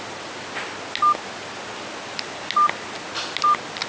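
Keypad of a CSL Euphoria One DS720 candy-bar mobile phone being pressed: three key clicks, each followed by a short high beep of the phone's key tone.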